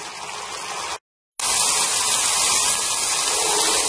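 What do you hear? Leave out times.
Ground onion, garlic and green chilli paste sizzling in oil in a pan as it fries down to lose its raw smell.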